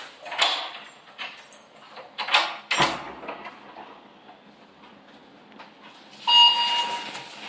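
Slippered footsteps on a tiled floor and the clunk of a front door's lock and handle being worked as it is unlocked and opened. A short steady beep sounds about two-thirds of the way through.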